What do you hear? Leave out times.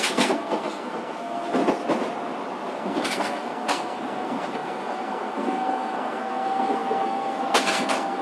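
Fukuoka City Subway 2000 series electric train running, heard from inside the car.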